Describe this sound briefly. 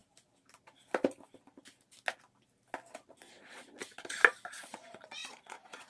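Hands handling a cardboard smartwatch box and its packaging: scattered clicks, taps and rustling as the lid is lifted off and the inner tray is handled.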